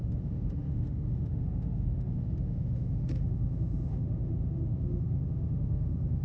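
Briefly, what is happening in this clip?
Car cabin noise while driving slowly: steady low engine and road noise heard from inside the car.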